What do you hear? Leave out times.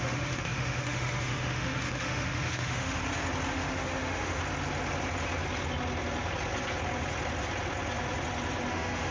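Ursus C-330's two-cylinder diesel engine running steadily under load while pulling a loaded trailer uphill, heard from the driver's seat in the cab.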